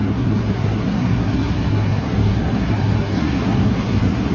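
A field of stock V8 race cars running together at slow pace speed under caution: a steady, low engine rumble.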